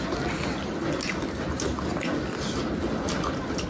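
Close-up eating sounds: chewing with wet mouth and lip smacks, and scattered sharp clicks, as chicken feet, gizzards and liver with rice are eaten by hand.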